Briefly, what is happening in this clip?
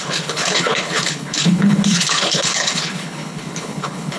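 Clicking and clattering of a Larc M19 BB machine gun's plastic housing and small metal parts as they are handled and set down on a work board during disassembly.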